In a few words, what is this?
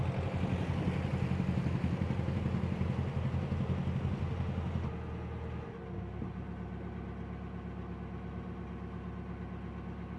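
boat engine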